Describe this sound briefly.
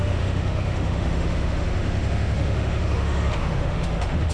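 UTB 445 DT 4x4 tractor's diesel engine running steadily under way, heard from inside the tractor's cab.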